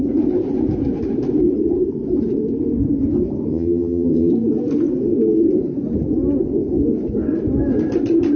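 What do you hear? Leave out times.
A flock of fancy domestic pigeons cooing, many coos overlapping into one steady chorus, with a few short clicks.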